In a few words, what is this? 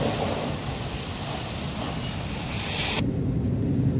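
traffic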